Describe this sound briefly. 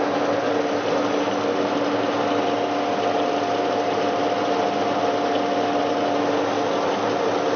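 Metal lathe running steadily with a steel ring spinning in its chuck.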